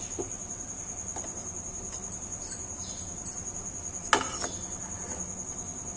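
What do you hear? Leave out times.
Steel bowls clinking on a metal steamer stand in a pan as they are set in place: a few sharp knocks.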